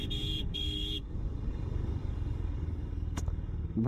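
Motorcycle horn honking in three beeps, the last ending a little over a second in, as the bike rolls toward people standing in the roadway; afterwards only the motorcycle's running and wind rumble on the microphone, with one sharp click near the end.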